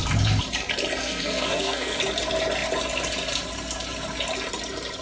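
Rushing water, slowly fading away over several seconds.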